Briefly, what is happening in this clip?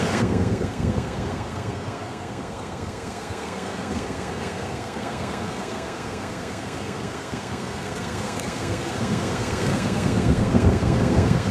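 Wind buffeting the microphone.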